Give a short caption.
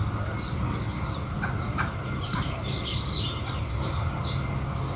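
Small songbirds at a garden feeder chirping and twittering together, a dense chorus that swells and fades in waves.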